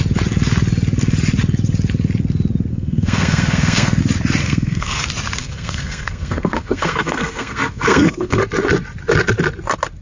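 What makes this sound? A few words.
shells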